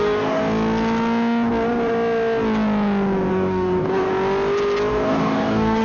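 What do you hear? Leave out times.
Tuned Alfa Romeo GT engine running under load as the car is driven, its pitch rising and falling with the throttle and dipping quickly at gear changes.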